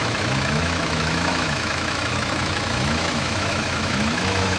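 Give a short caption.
Mercedes-Benz G-Class off-roader's engine revving up and dropping back again and again while crawling over a steep dirt trial obstacle.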